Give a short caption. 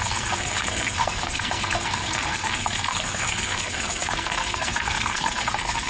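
Water flowing in a small rural irrigation channel, trickling and splashing steadily.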